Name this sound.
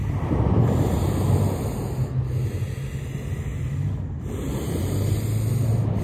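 breathing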